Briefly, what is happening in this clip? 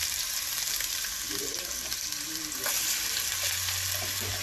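Sliced bitter melon (carailli) sizzling in hot oil in a stainless steel pot as handfuls of slices are dropped in, with a steady frying hiss and a few light clicks.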